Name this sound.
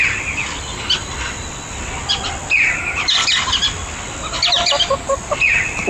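chicken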